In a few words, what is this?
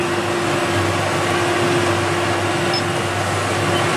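tractor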